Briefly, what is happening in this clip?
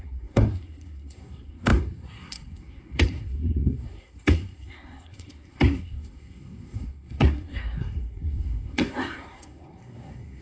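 Axe chopping into white mulberry roots buried in soil.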